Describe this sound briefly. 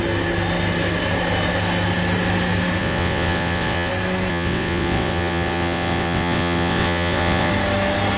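Countertop blender motor running steadily while oil is streamed in to emulsify egg, mustard and herbs into a thick mayonnaise-style sauce.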